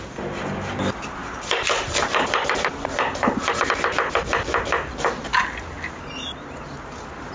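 Chef's knife slicing an onion on a wooden cutting board: a quick run of sharp knife strikes on the board, about five a second, starting about one and a half seconds in and stopping about four seconds later.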